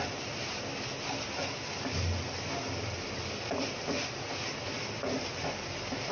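Wooden spatula stirring grated coconut and jaggery in a pan over a gas flame, with a steady sizzle as the jaggery melts and a sharp tap of the spatula against the pan every second or two.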